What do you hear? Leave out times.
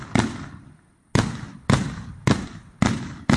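Aerial firework shells bursting in a long, irregular string of sharp bangs, each trailing off in a rumbling echo. Some come in quick pairs or triplets, with a couple of brief lulls.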